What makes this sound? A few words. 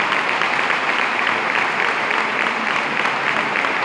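applause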